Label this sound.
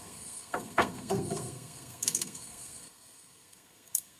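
handling noise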